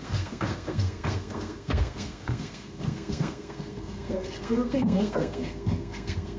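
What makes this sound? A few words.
footsteps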